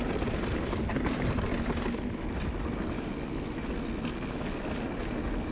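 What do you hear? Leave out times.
Whyte G-170 mountain bike rolling fast down a dirt singletrack: steady tyre rumble on the trail and wind rushing over the action-camera microphone, with scattered short clicks and rattles from the bike over bumps.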